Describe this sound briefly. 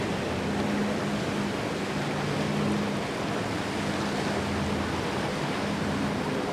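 Cruisers Yachts 45 Cantius express cruiser running at speed: the rush of its wake and spray over the water, with a low, steady engine hum underneath.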